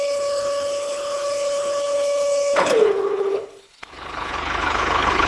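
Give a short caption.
Small DC gear motor on a DIY mini tractor's grader blade lift whining at a steady pitch.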